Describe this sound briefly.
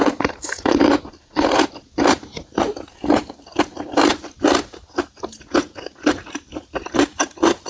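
Close-miked chewing of crunchy food.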